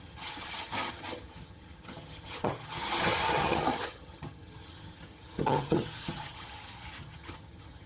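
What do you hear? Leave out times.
Cardboard packaging of an Osmo Mobile 2 stabiliser being handled.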